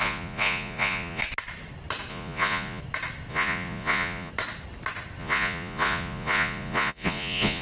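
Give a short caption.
A hatchet hammering a wooden stake into the ground.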